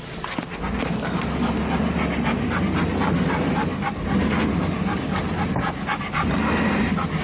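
An SUV on 20-inch rims crawling over a rough dirt trail, heard from inside the cabin. The engine rumble swells and eases about once a second as the vehicle pitches over the bumps, with sharp knocks and rattles from the body and suspension, the loudest just after the start, around a second in, and about five and a half seconds in.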